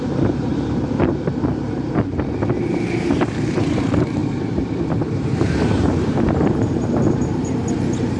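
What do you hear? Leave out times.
Engine of a moving road vehicle running steadily, heard from on board, with wind buffeting the microphone. Other traffic swells and fades past a few times.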